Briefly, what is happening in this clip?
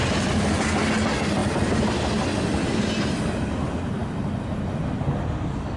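Freight cars rolling past on the tracks, steel wheels running on rail.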